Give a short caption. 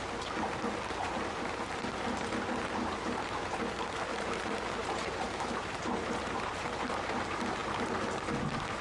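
Heavy rain falling on a plastic porch roof: a dense, steady patter of countless small drop hits.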